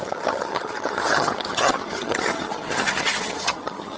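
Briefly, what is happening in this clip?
A person biting and chewing spicy chicken wings and leg pieces, pulling the meat off the bone by hand, with many short, irregular smacking clicks.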